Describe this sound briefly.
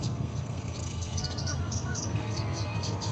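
Red siskin singing.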